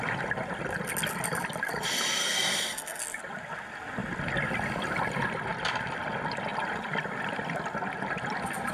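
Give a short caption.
Scuba diver breathing through a regulator, heard underwater.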